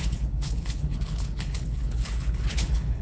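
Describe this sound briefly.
Soft handling noise.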